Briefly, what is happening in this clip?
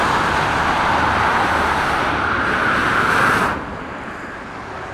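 Jet airliner noise in two parts.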